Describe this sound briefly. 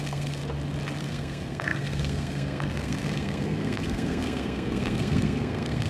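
Water jets of a ground-level plaza fountain falling back and splashing onto wet paving: a steady patter of crackling droplets.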